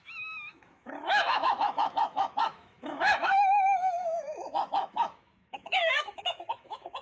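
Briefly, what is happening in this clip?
A man imitating farmyard fowl with his voice: a quick run of short clucks.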